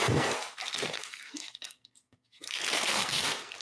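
Crinkly plastic packaging of a dialysis needle being torn open and handled, in two bouts with a short pause about two seconds in.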